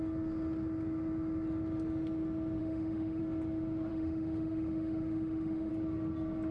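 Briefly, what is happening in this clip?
Cabin noise of a Boeing 777-200 airliner decelerating on the runway after touchdown: a loud, steady low rumble from the wheels and engines.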